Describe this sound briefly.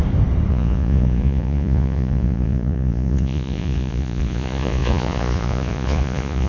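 Wind buffeting the microphone over the low wash of small surf.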